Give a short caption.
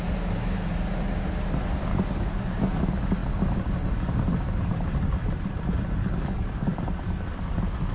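Wind buffeting a small action-camera microphone: a steady low rumble, with a few faint knocks.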